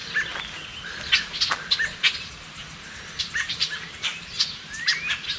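Several songbirds chirping and calling in short, overlapping notes, with one rising call about four and a half seconds in.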